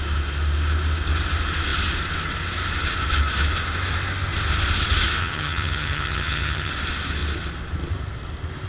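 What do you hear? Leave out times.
Motorcycle engine running at low speed through city traffic, mixed with road and traffic noise, heard from a camera mounted on the bike.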